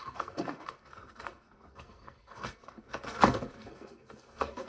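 A toy playset's box and packaging being handled and opened: scattered rustles and clicks, with one sharper knock about three and a half seconds in.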